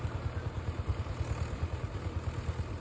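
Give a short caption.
Mahindra 575 DI tractor's four-cylinder diesel engine running as it pulls a heavily loaded sugarcane trailer.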